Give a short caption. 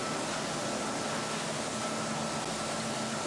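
MS 6000 jar washing machine running: a steady rush of water and machine noise with a faint steady whine through it.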